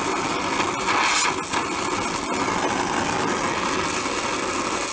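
Oxygen-fuel gas torch flame hissing steadily while it heats a steel drum key for silver soldering, with a brief louder rush about a second in.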